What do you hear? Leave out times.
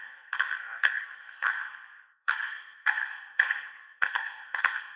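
Two basketballs dribbled on a hardwood gym floor.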